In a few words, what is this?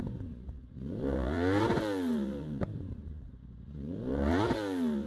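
motorcycle engine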